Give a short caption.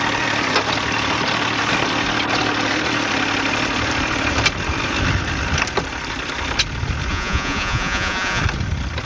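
Motorboat engine idling low.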